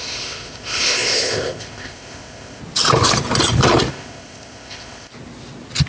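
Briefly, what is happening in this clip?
Paper-crafting sounds from a kraft-paper journal being decorated: scattered light taps and clicks, with short rustles and swishes of paper and stickers being handled and pressed onto the page.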